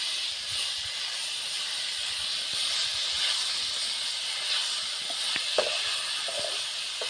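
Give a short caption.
Chicken pieces sizzling in hot oil with onion masala in an iron kadai over a fire, a steady loud hiss. Now and then a coconut-shell ladle scrapes and knocks against the pan as it stirs.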